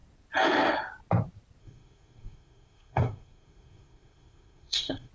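A breath let out like a sigh about half a second in, then three short clicks about two seconds apart, computer mouse clicks as a presentation's slide menu is opened.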